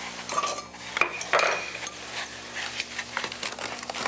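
Kitchen utensils clattering against dishes: measuring spoons and cups knocking and clinking on a glass bowl, with a louder cluster of ringing clinks about a second in.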